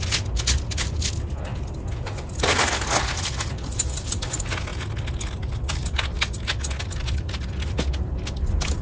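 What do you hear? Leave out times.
Thin rice paper being torn by hand in many short, irregular rips, with rustling and crinkling as the sheet is handled; some edges are dampened with water, which makes it tear more easily. A low steady hum runs underneath.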